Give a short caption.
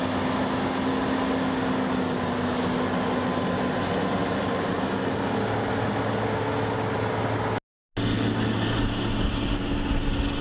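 Caterpillar Challenger tracked tractors' diesel engines running steadily, pulling scraper pans.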